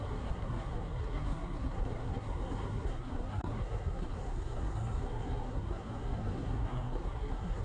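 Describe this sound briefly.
Motorcycle engine running at a steady cruise, heard from the rider's seat with wind and road noise.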